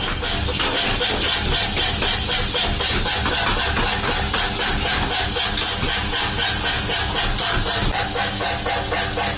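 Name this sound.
power hammer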